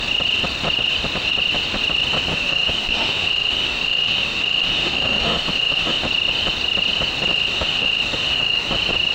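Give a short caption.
Crickets chirping steadily at night.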